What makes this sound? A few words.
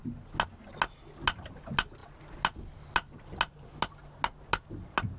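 hammer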